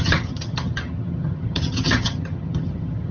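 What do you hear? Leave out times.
Kitchen knife slicing through unpeeled green bananas on a cutting board.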